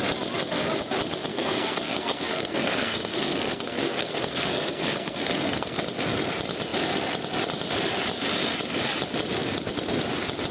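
Aerial fireworks display: a dense, unbroken barrage of bangs and crackling from many shells bursting together.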